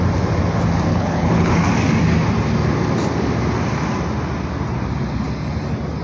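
Road traffic: a vehicle passing, swelling to its loudest about two seconds in and then fading.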